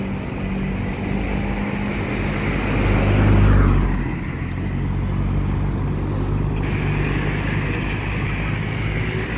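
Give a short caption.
Street traffic.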